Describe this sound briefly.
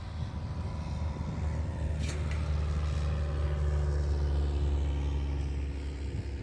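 Single-engine light propeller plane flying low past.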